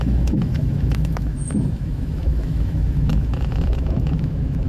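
Car driving slowly in city traffic, heard from inside the cabin: a steady low rumble of engine and tyres, with a few light clicks.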